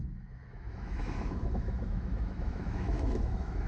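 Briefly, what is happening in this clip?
Highway traffic passing close by a stationary vehicle, each car and truck swelling and fading in turn with tyre and engine noise and a heavy low rumble.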